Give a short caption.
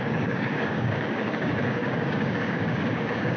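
Steady rushing noise of a mountain bike being ridden on a wet road in light rain: tyre hiss on the wet surface mixed with rain.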